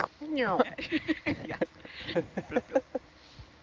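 Several people laughing in short bursts, some high and squealing with pitch sliding down, dying away about three seconds in. A faint steady background hiss remains.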